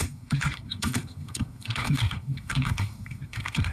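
Typing on a computer keyboard: faint, irregular keystrokes in short clusters with brief pauses between them.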